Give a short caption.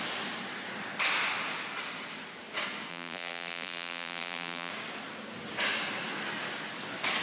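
Hockey pucks and sticks knocking sharply, echoing around an ice arena: about nine irregular cracks over a steady background hiss.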